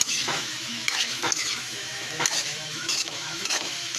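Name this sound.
stir-frying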